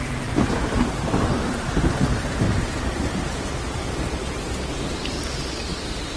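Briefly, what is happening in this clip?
Thunderstorm.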